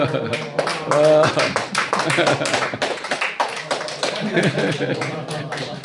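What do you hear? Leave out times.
A small audience applauding.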